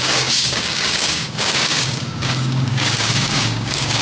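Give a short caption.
Plastic courier mailer bag crinkling and rustling as hands press, lift and turn it over, with many irregular crackles.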